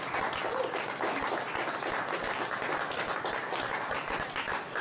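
Audience applauding: a dense, steady patter of many hand claps.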